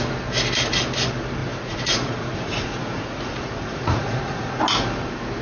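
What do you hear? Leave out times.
Irregular clicks and clinks of small steel M5 screws and T-slot nuts being handled, and a hand screwdriver driving screws into the printed corner brackets of an aluminum-extrusion frame.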